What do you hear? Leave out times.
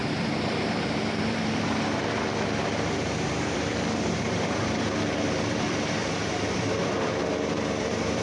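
Helicopter flying overhead.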